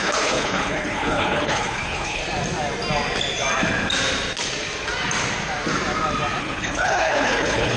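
Badminton play on a gym floor: scattered sharp racket strikes on shuttlecocks, with short squeaks of court shoes, over the chatter of players.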